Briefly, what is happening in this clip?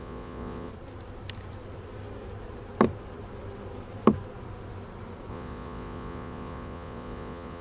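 Honey bees humming steadily around an open hive box, with a steady high-pitched tone above them.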